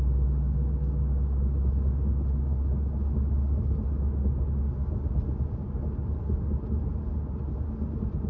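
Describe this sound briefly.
Steady road noise of a car driving at freeway speed on a wet road, heard inside the cabin: a deep low rumble with tyre noise over it.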